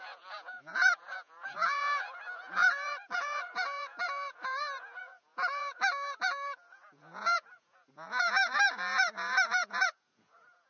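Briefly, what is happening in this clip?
A flock of wild geese honking as they circle and come in to land, many calls overlapping in quick runs.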